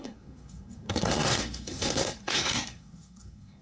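A deck of cards being shuffled by hand: a run of shuffling about a second in, then two short, sharper bursts, the second the loudest.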